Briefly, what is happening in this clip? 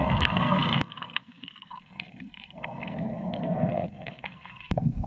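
Muffled underwater sound from a diver's action camera.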